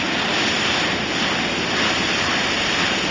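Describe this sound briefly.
Pumpkin seed shelling and hulling machine group running: a steady, dense rushing noise from the belt-driven hullers and the seeds moving through them, even in level throughout.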